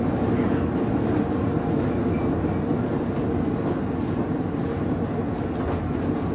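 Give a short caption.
Tram car running along the rails, heard from inside the passenger compartment.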